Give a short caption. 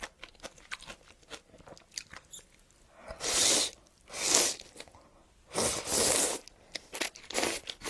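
Close-miked eating of ramen noodles and cabbage kimchi: steady chewing with crunchy, wet bites throughout.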